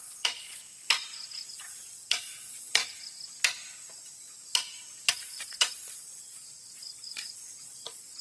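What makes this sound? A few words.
chopping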